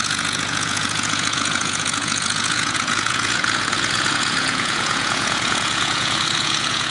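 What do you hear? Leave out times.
A biplane's radial engine idling steadily with its propeller turning, run up after minor mechanical adjustments.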